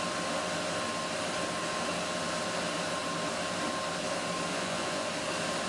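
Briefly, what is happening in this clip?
Northwood Model 138EDS three-axis CNC stone machining center running: a steady loud hiss with a steady high whine, its cutting head spraying water.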